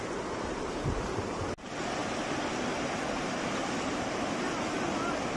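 River water rushing over rocks in shallow rapids, a steady noisy wash that drops out for an instant about one and a half seconds in.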